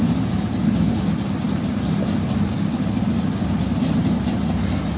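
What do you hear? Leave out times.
Steady low rumble that runs unbroken, without pauses or distinct strokes.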